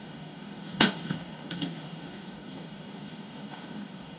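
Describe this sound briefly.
A handful of sharp clicks and knocks of a jar and utensil against a skillet as jarred mushrooms are shaken into the sauce.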